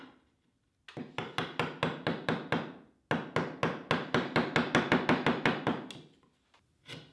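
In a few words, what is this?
chisel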